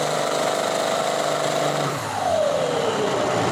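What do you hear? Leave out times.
International Harvester 766 Turbo tractor's diesel engine at full throttle, pulling a weight-transfer sled. Its pitch climbs steadily as the pull goes on, holds high.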